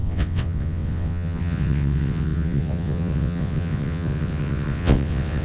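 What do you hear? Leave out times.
Steady low rumble of engines running at a scrapyard, from the idling pickup truck and the heavy equipment at work.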